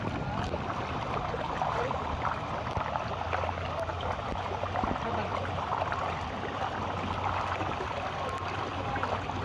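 Steady rush of water running down a water slide's flume.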